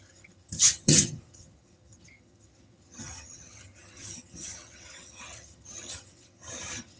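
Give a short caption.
Graphite pencil drawing on paper.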